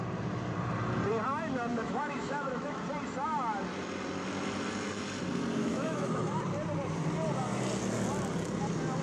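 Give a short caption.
A pack of stock cars racing on an asphalt oval, their engines running together in a loud, continuous drone.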